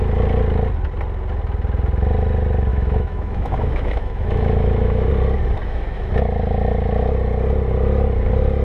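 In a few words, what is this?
motorcycle engine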